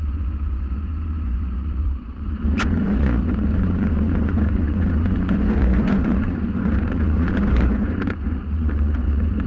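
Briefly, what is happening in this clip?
Quad bike (ATV) engine running as it drives over a rough forest track, with frequent knocks and rattles from the bumpy ride.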